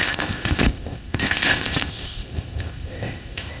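Irregular crunching and rustling clicks, thickest in the first two seconds and then sparse, with a single sharp click near the end.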